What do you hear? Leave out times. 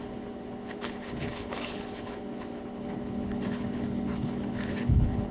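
Pages of a glossy CD booklet being turned by hand: faint, scattered paper rustles and soft flicks over a steady low hum.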